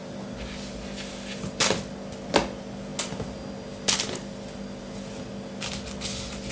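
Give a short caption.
Burmese kittens playing with a toy on a string on a tiled floor: scattered taps and scuffles of paws and the toy on the tiles.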